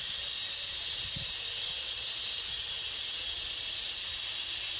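Compressed gas hissing steadily as it flows through the fill tube into a latex high-altitude balloon during filling.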